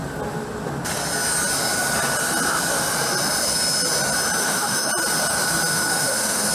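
Handheld electric hot-air gun running: a steady high whine with a rush of air that switches on about half a second in and cuts off abruptly shortly before the end, over a constant workshop hum.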